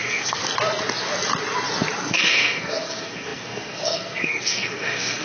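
A dog snapping and sniffing at garden-hose water in the grass, with scattered small clicks. A short wavering whine comes near the start, and a brief, louder burst of noise about two seconds in.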